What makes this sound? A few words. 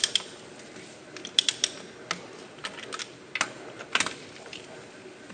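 torque wrench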